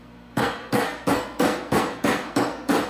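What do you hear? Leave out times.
Soft rubber mallet striking a wooden chair leg to drive a glued stretcher tenon home into its mortise. One blow.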